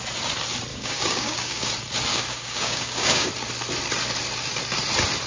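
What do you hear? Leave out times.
Packaging rustling and crinkling in irregular bursts as a baby activity gym's play mat is handled and unpacked from its box, over a low steady hum.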